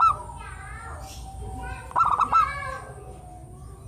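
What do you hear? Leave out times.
Zebra dove (perkutut) singing steadily.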